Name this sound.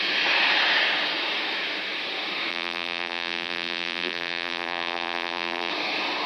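jet engine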